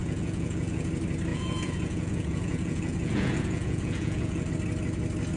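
The 1970 GMC C30 plow truck's engine running steadily, heard from inside the cab, with a brief rushing noise about three and a half seconds in.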